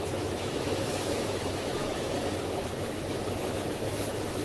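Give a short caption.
Cabin sound of a 2007 NABI 60-BRT articulated bus under way: the steady drone of its Cummins Westport ISL G natural-gas engine under road and wind noise.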